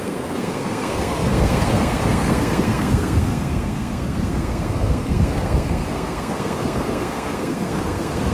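Ocean surf breaking and washing up a sandy beach in a continuous rush, with wind buffeting the microphone.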